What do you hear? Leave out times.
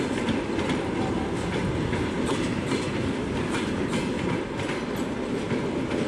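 Long-distance passenger coaches rolling past, their wheels clicking irregularly over rail joints and switches above a steady rumble.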